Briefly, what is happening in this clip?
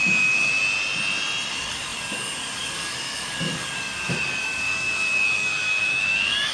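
Hand-held electric polisher spinning a felt pad against glass. Its motor whines steadily and dips in pitch now and then.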